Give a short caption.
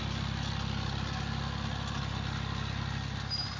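SAME orchard tractor's diesel engine running steadily under load while it pulls a ripper shank laying drip tubing through stony soil.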